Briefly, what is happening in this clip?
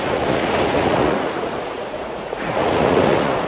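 Ocean surf.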